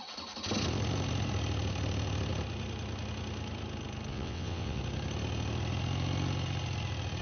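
Radial Motion three-cylinder radial engine idling steadily, coming in abruptly just under half a second in.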